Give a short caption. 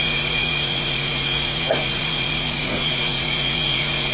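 Steady high-pitched night chorus of small calling animals over a low steady hum.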